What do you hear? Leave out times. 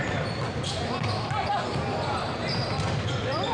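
Basketball game in a large, echoing gym: a basketball bouncing on the hardwood floor amid the untranscribed voices of players and onlookers.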